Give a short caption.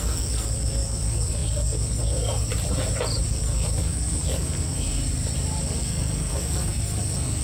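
Steady high chirring of insects, with faint scattered clicks and knocks as a Simmental bull eats mash from a plastic bucket.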